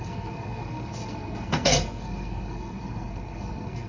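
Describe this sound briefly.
Scattered knocks and clatters of things being handled at a kitchen counter, over a steady hum.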